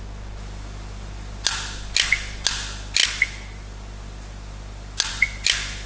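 Six sharp clicks, evenly spaced half a second apart: four in a row about one and a half seconds in, then two more near the end, some followed by a brief faint high tone, over a faint steady low hum.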